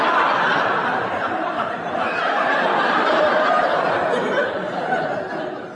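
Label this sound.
audience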